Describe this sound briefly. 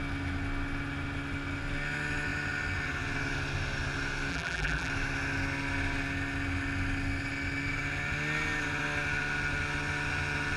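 Arctic Cat 600 two-stroke mountain snowmobile running under throttle through deep powder, the engine note rising and falling slightly as the rider works the throttle.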